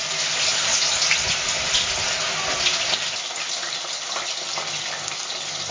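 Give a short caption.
Marinated chicken pieces sizzling as they deep-fry in hot oil: a steady hiss with scattered crackles and pops.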